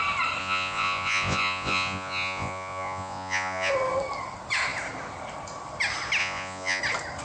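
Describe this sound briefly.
Birds calling.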